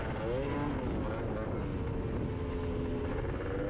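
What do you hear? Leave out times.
Gilera Runner 180 two-stroke scooter engine under way.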